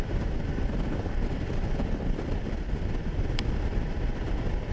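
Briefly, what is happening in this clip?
Wind buffeting the microphone at road speed on a Honda Navi, with the small air-cooled single-cylinder engine and belt drive droning steadily underneath.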